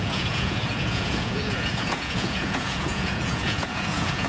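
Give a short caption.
Passenger train coaches rolling past on the rails as the train pulls out of the station: a loud, steady rumble with scattered clicks and clanks from the wheels.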